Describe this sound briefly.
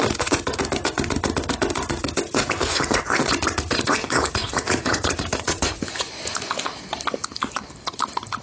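Fast mouth sounds made close to the microphone.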